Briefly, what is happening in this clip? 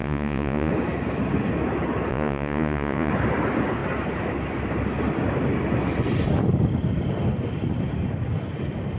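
Wind buffeting the microphone on a moving motorbike, with the steady engine and road noise of the ride underneath.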